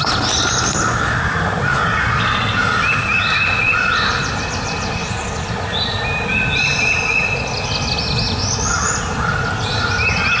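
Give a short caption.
Wild turkey gobbling among a dawn chorus of songbirds singing throughout.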